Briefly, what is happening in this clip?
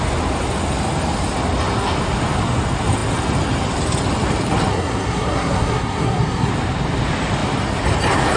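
Steady street traffic noise.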